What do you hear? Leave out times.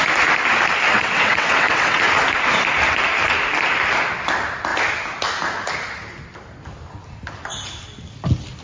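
Spectators' applause after a point in table tennis.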